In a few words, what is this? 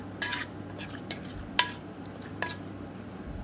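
stirring pot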